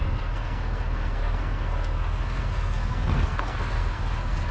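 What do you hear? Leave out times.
Duramax diesel pickup tow truck engine running steadily at low speed while reversing a trailer, a constant low drone.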